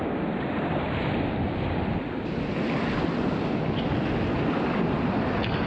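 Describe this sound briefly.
Rushing, splashing whitewater of a standing river wave breaking around the bow of a small paddled boat as it surfs, a steady loud wash that swells and eases. Wind buffets the microphone.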